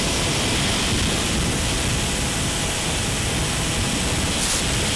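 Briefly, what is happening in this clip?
Steady, loud static hiss from the analog FPV video link's audio channel.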